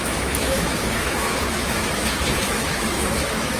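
Steady background hiss with a few faint clicks, and a light rustle of a clear plastic bag of parts near the end.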